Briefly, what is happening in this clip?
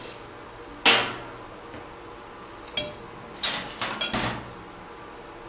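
Metal kitchen utensils clanking.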